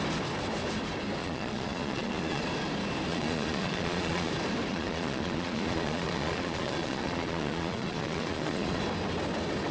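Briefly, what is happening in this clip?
CSX freight train's covered hopper cars rolling past close by, a loud steady rumble of wheels on rail.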